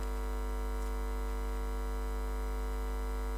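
Steady electrical mains hum with a faint hiss from the sound system, unchanging throughout, with no other sound on top.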